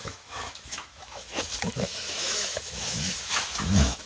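American Bully dog making short, low-pitched vocal sounds right up against the phone, several in the second half and the loudest about four seconds in, with rustling as the phone rubs against the dog.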